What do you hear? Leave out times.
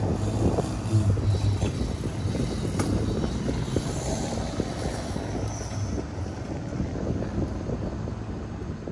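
Vehicle engines running under wind buffeting the microphone.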